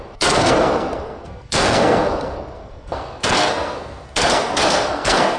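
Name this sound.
gunshots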